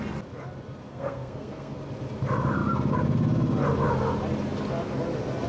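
Diesel engine of a self-loading concrete mixer running steadily, with people's voices over it from about halfway.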